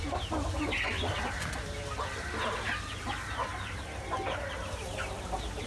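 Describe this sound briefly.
Chickens clucking, with many short calls and a few longer, drawn-out ones scattered throughout.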